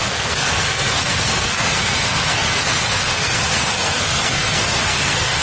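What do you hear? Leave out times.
Steady, even hiss of outdoor ambience, like rushing water or rain, with no distinct events.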